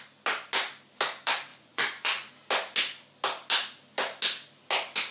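Hand claps in a steady long-short rhythm, two claps a quarter second apart repeating about every three-quarters of a second: the "one-a, two-a, three-a, four-a" rhythm clapped out.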